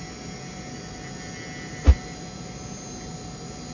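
A faint steady hum with one short, low thump about halfway through.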